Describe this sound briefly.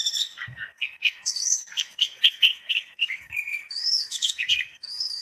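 Caged common bulbul singing: a long run of rapid chattering notes mixed with short whistled phrases.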